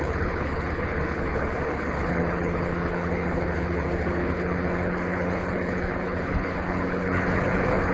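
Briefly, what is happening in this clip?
Vehicles driving at motorway speed: a steady low engine drone over tyre and wind noise.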